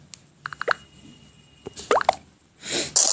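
Close-up mouth and breath noises from a person: a few small clicks and smacks, then two short noisy breath bursts, the louder one near the end.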